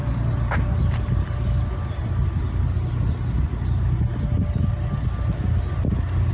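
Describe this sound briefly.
Car engine running steadily with a low hum.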